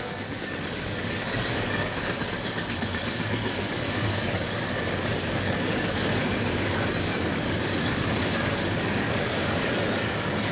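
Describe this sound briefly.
CSX freight train's diesel locomotive blowing its multi-chime air horn as it approaches and passes, with a low engine rumble underneath.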